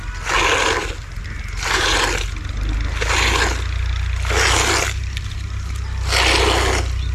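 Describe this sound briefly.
Cow being milked by hand into a metal pail.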